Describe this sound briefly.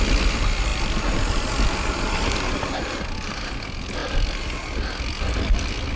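Mountain bike rolling down a loose dirt trail.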